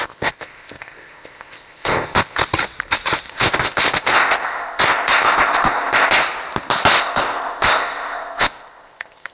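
A mortar tube of bottle rockets set off by a wrapped quick fuse: a faint fuse hiss for about two seconds, then a volley of rockets launching, dozens of sharp pops over a continuous rushing hiss for about seven seconds, thinning out near the end. Every rocket fires, a complete multiple launch.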